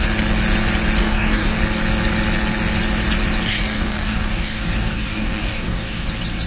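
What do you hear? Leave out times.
Gyroplane's engine and pusher propeller running steadily, with wind noise over the airframe.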